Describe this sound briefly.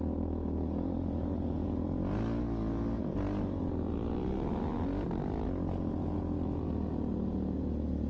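Yamaha Raptor 700R sport quad's single-cylinder four-stroke engine, fitted with an aftermarket exhaust, running under throttle as it is ridden along a dirt trail, its pitch rising and falling with the throttle.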